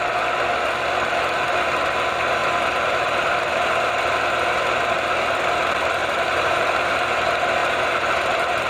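Film projector running steadily, its reel mechanism whirring without a break.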